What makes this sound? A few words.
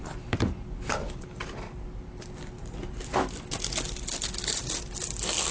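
plastic packaging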